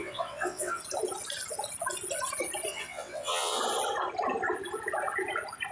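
Water sloshing and dripping in many small, irregular plops, with one louder splash about three and a half seconds in.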